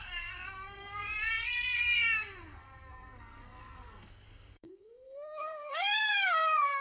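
Domestic cats meowing: one long, drawn-out meow that rises and then falls over about four seconds, then, after a brief break, a second cat's louder meow that climbs and drops away near the end.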